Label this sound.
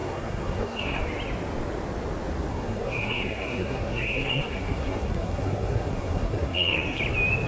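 bird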